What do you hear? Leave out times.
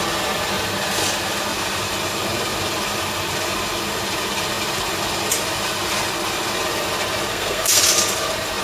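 Steady hum of glassblowing studio equipment, broken by a few sharp metallic clinks of a steel blowpipe on steel.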